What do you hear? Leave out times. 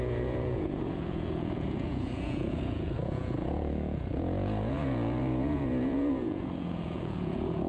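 Motocross bike engine, heard from on the bike, revving hard and dropping off again and again as the rider accelerates down the straights and shuts off for the turns.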